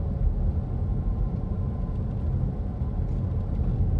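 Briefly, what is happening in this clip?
Car cabin noise while driving slowly: a steady low engine and road rumble, with a faint steady whine above it.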